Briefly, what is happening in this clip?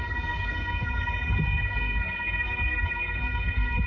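Grade-crossing warning bell ringing continuously in several steady high tones, over a low rumble from a distant commuter train.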